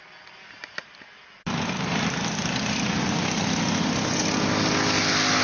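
Single-cylinder Briggs & Stratton 206 four-stroke kart engine running at speed on track, holding a steady pitch. It cuts in loudly and suddenly about one and a half seconds in, after a quiet stretch.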